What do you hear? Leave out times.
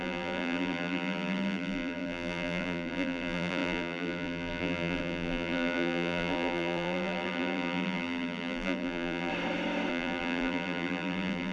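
BMW 2002 race car's four-cylinder engine heard from inside the stripped cabin under racing load, its note repeatedly climbing under acceleration and dropping at gear changes and lifts. The engine is being short-shifted to manage overheating.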